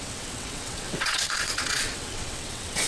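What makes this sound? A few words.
scraping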